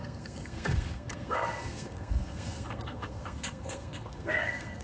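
A dog giving two short barks, about one and a half seconds in and near the end, with a couple of low thumps in between.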